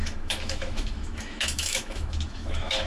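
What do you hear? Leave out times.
Socket ratchet clicking in quick irregular runs as flywheel bolts are run in snug, over a low steady hum.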